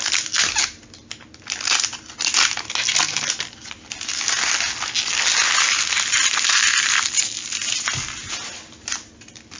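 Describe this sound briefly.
Foil wrappers of 2021 Panini Prizm UFC retail card packs crinkling and tearing as they are opened by hand. The sound comes in irregular bursts.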